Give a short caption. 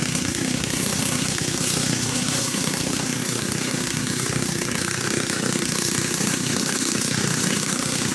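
Pressure washer engine running steadily at one pitch, under the even hiss of water spraying from a 15-inch rotary surface cleaner working over a concrete sidewalk.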